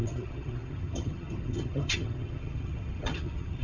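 Low steady vehicle rumble heard from inside a pickup's cab, with a few light clicks about a second apart, the sharpest about two seconds in.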